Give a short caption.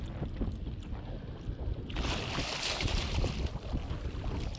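Hooked sevengill shark thrashing at the surface beside a kayak, splashing water.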